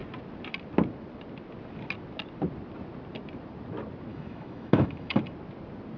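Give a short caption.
Knocks, clunks and rattles of gear being handled in a small open boat.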